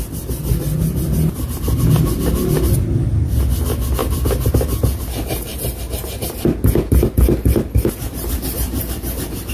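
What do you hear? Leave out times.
Small brass wire hand brush scrubbing the laminated steel core and field windings of an angle-grinder stator.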